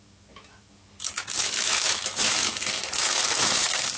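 Clear plastic bag crinkling as it is handled and pulled away, starting about a second in and going on in uneven rustling bursts.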